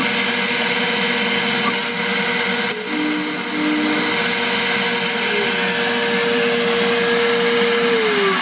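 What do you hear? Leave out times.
LPKF 93s PCB milling machine routing mounting holes with a 2 mm contour router bit.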